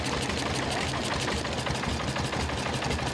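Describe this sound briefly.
Old Deutz single-cylinder stationary engine running steadily at a slow, even beat of firing strokes.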